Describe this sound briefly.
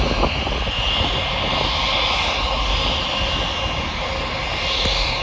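Jet airliner engines.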